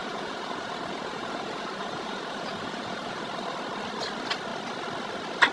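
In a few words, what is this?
hum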